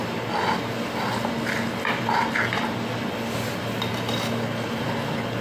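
Knife blade clinking and scraping against a ceramic plate as it cuts through a potato omelette: a few light clicks, the sharpest about one and a half seconds in, over a steady low hum.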